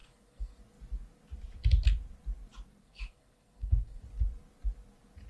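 Scattered quiet clicks and light taps of a computer mouse and keyboard being worked, with a few louder clicks about one and a half to three seconds in.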